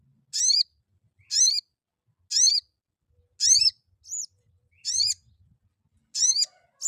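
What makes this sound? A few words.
sunbird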